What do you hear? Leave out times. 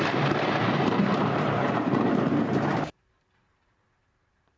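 Thunder rumbling through a heavy downpour after a nearby lightning strike, cutting off abruptly.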